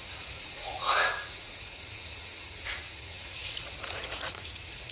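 Steady high hiss, with a brief vocal sound from a person about a second in and a sharp click just before three seconds.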